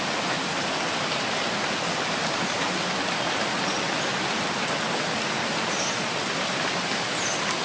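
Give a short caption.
Steady rain falling, an even, unbroken hiss that holds the same level throughout.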